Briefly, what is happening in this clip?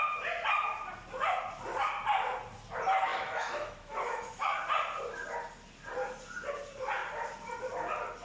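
Several dogs barking and yipping at once, their calls overlapping almost without a break.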